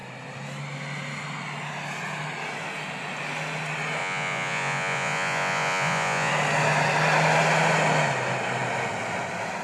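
Off-road 4x4's engine running steadily as the vehicle drives over rocky ground toward the listener, getting louder as it nears, loudest about seven and a half seconds in, then dropping away.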